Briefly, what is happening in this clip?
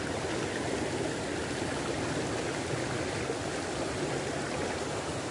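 Shallow rocky stream running over stones: a steady rush and babble of water.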